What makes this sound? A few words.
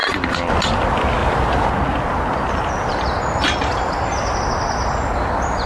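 pot lid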